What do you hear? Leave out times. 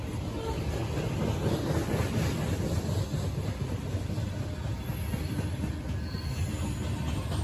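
Loaded coal cars of a freight train rolling past at close range.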